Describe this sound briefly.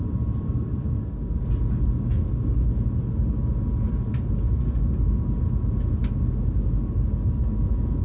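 KTX-Cheongryong high-speed train heard from inside the car as it runs slowly into a station.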